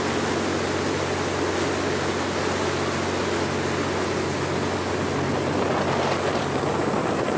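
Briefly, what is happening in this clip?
Steady rush of water and spray from a fast-running boat's hull and wake, over the steady drone of its twin Caterpillar C-32 ACERT diesel engines.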